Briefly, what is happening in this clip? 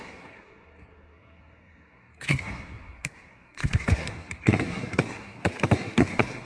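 Consumer fireworks going off: a rapid string of bangs and crackles from aerial shells and a firework cake.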